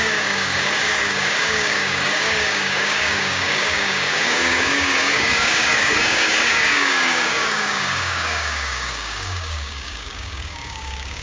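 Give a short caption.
BMW M20B20 2.0-litre straight-six, fully warm, with a freshly repaired cylinder head and new camshaft.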